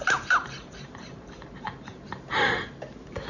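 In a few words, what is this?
laughter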